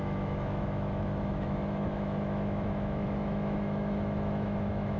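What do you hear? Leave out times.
Honda FourTrax Foreman ATV engine running steadily at cruising speed, a constant even drone with no change in pitch.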